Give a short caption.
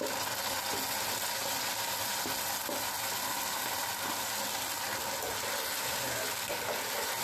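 Ground tomato puree dropped into hot mustard oil with onion and garlic in a steel kadhai: the oil starts sizzling loudly at once and keeps sizzling steadily. A steel ladle stirs the mix, clinking against the pan now and then.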